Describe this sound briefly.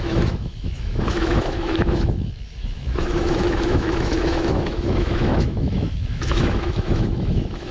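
Octane One Void dirt jump bike rolling fast along a dirt trail: tyres rumbling on hard-packed dirt with wind on the camera's microphone, and the rear hub's freewheel buzzing while coasting. The buzz and rumble drop away in several short lulls.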